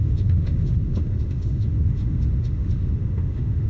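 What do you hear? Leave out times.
Outdoor background: an uneven low rumble, with faint, short, high chirps of small birds and a few light clicks scattered through it.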